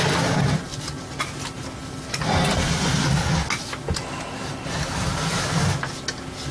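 Handling noise as a valve television set and its cables are moved about on a wooden workbench: irregular rubbing and scraping, with a few sharp clicks.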